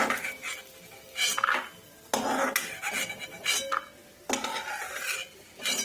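Metal spatula scraping around the inside of a metal kadai as fried peanuts are scooped out, in about four separate scoops with pauses between.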